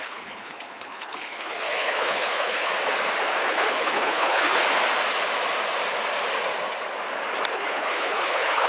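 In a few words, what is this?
lake waves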